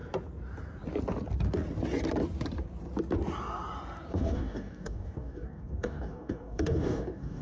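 Irregular knocks, taps and clatter of hands and tools working on a bass boat's fuel tank.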